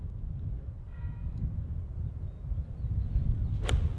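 Wind rumbling on the microphone, then, near the end, a single sharp click of a golf club striking the ball on a full approach shot.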